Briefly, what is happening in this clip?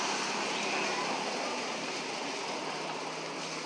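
Steady outdoor background noise with a faint low hum, like distant traffic.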